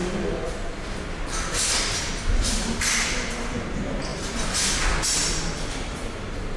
UKC Maribor, hospital, entrance area - strolling around
Univerzitetni klinični center Maribor, walking around in the hospital
(SD702 DPA4060)